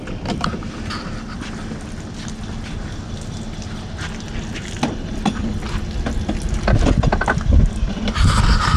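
Outdoor ambience with a low rumble and a steady low hum, and a scatter of knocks from gear being handled in an aluminium fishing boat on its trailer.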